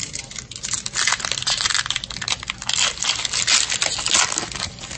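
Plastic wrapper of a Donruss basketball card pack crinkling and tearing as it is opened by hand. The crinkling starts about a second in.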